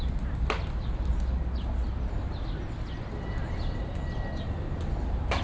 lisbon, campo dos martires - garage soundwalk
kind of vertical soundwalk over 3 stories from ground level in the park to the underground garage levels. i forgot to switch of my phone, so at about 45sec the mobile disturbs the recording. i have left it in because it indicates also the change of network cells, while changing the city layers.